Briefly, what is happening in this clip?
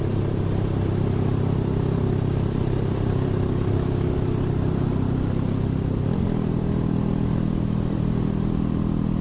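A motorcycle engine runs steadily alongside over road and wind noise.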